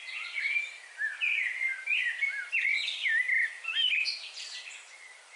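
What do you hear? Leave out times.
Small songbirds chirping in quick runs of short, high notes, coming in three bouts with quieter spells between.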